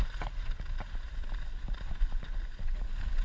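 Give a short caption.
Skis running and scraping on groomed, packed snow.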